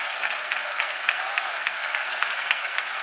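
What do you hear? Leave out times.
Large audience applauding, steady and even.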